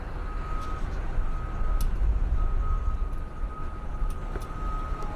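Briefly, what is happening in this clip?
Construction site and street traffic noise.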